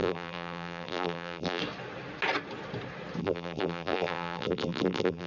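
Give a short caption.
A utensil scraping against cookware in short, irregular strokes, about fifteen of them.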